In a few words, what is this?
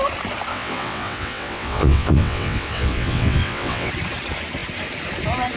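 wind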